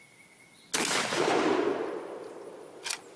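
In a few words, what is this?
shotgun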